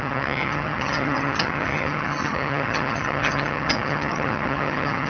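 Irregular small clicks and ticks of people eating momos by hand from paper plates, over a steady hiss.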